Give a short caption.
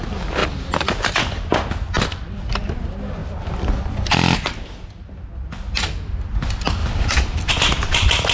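Airsoft gunfire at close range: scattered sharp cracks of BBs and shots hitting wooden pallets and tarp.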